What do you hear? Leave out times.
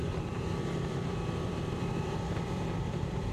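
Honda 200 hp four-stroke V6 outboard running steadily under way, held between 4,000 and 5,000 rpm. Wind on the microphone.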